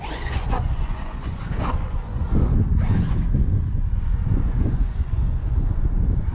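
Losi Super Baja Rey 2.0 1/6-scale RC truck, on 8S power, driving hard: its 750kv brushless motor and drivetrain whining, rising and falling with bursts of throttle, over tyre noise on grass and pavement.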